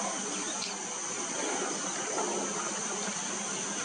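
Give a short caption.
Outdoor ambience of a steady, high-pitched insect drone over a low hum.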